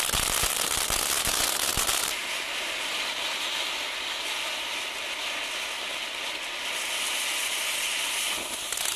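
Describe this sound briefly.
Small Category F1 firework fountains ('volcanoes') burning on the ground with a steady spraying hiss and crackle. There are two louder, denser crackling stretches.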